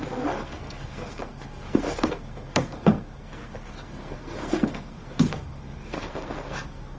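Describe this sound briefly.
A zipper on a black fabric bag being pulled open, with the bag's fabric rustling as hands rummage inside it, in a series of short strokes.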